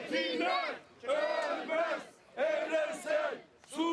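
A young child shouting slogans in a high, loud voice, in short phrases with brief pauses between them.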